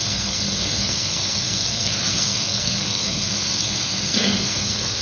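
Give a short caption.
Marinated queen fish fillets sizzling steadily on a hot ridged grill pan, with a few short clicks and taps scattered through.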